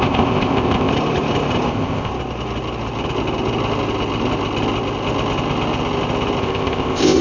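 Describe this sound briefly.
Snowmobile engine running under way, its pitch wavering up and down with the throttle.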